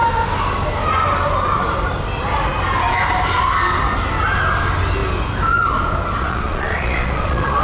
Sq. Emile Mayrisch, Esch-sur-Alzette, Luxemburg - schoolyard
sound from the school yard, Sq. Emile Mayrisch, Esch-sur-Alzette
(Sony PCM D50)